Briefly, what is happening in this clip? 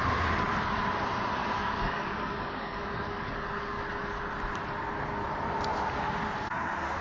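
Road traffic crossing the bridge.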